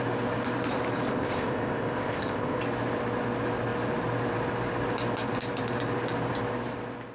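Light clicks and taps of a hand cutter and a perfume bottle's metal spray cap being handled, with a quick cluster of sharper clicks a little after four and a half seconds in, over a steady background hum. The sound cuts off suddenly near the end.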